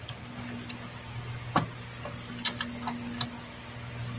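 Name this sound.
valve cover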